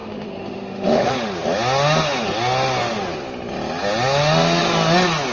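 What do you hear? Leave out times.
Chainsaw revved up and down again and again in short bursts, idling between them, while cutting the top out of a tall tree trunk.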